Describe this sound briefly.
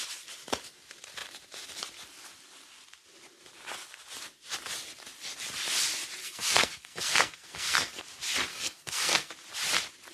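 Gloved hands rubbing and scratching over a knit top and hair.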